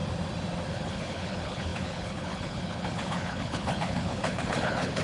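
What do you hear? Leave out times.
Steel wheels of a passing freight train's covered hopper cars rolling on the rails: a steady rumble with the clickety-clack of wheels crossing rail joints.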